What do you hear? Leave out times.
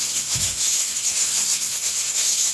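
Hands wringing grated coconut in a cloth strainer to press out coconut milk, a steady scratchy rubbing of wet cloth and coconut shreds.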